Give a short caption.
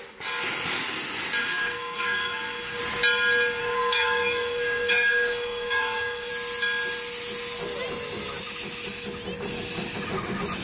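Shay geared steam locomotive venting steam with a hiss.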